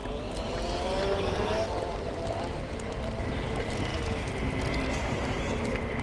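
Electric motor whine of a two-wheeled self-balancing scooter, its pitch gliding up and down as it rides, over a steady low rumble.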